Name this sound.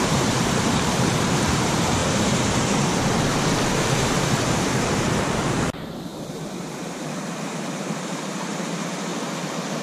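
rapids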